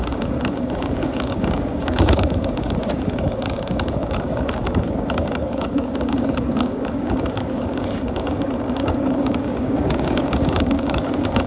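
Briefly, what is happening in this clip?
Steady tyre and wind noise from a bicycle riding along a paved road.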